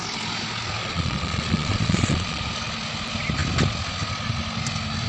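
Diesel engine of a truck-mounted mobile crane running while it holds a suspended load. It grows louder and more uneven about a second in.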